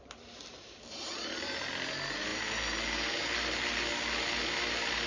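Model aircraft's electric motor and propeller starting up about half a second in and running on the bench, with a steady high whine over a rush of air that grows louder as the propeller and the Magnus rotor cylinders spin up.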